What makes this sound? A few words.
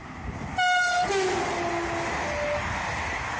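train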